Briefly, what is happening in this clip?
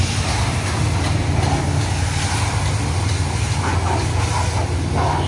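Pressure washer running with a steady low hum while its water jet sprays against a car's wheel and wheel arch.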